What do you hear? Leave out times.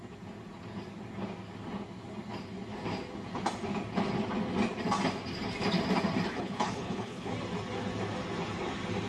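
Blackpool electric tram running on its rails, growing steadily louder as it comes closer, with a steady low hum and its wheels clacking over the rail joints.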